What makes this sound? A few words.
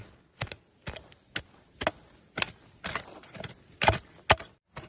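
hoe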